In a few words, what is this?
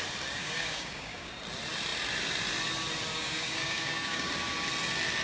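fire truck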